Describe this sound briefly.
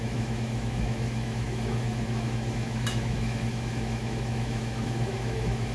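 Steady low hum of a kitchen appliance or fan, with a few faint light clicks of food and fingers against a ceramic plate.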